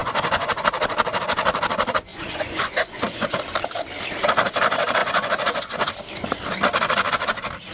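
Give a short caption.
Rusty hand saw cutting across a hollow log in repeated rasping strokes.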